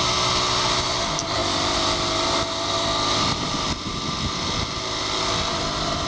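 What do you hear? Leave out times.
Dirt bike engine running under way.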